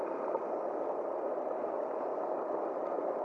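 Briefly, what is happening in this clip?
Steady rush of flowing river water, an even wash of sound with a few faint small ticks.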